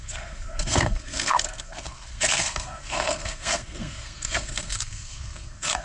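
Steel shovels scraping into stony soil and tipping dirt and rocks into a metal wheelbarrow, making irregular scrapes and clattering knocks.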